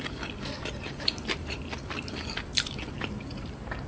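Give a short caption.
Mouth sounds of someone eating fried chicken by hand: chewing and biting soft meat pulled from the bone, with many short clicks and smacks.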